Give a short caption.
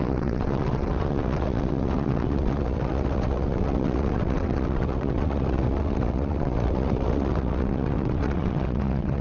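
Freefall wind rushing over a helmet-mounted camera's microphone during a skydive: a loud, steady rush of wind noise throughout.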